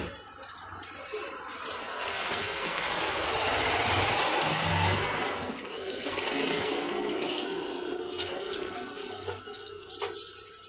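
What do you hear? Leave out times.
Hot oil sizzling as batter-coated potato chops deep-fry in a wok.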